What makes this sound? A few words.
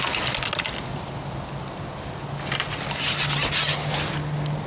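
fishing tackle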